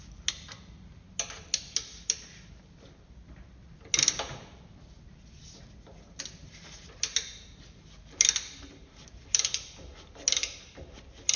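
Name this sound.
ratchet wrench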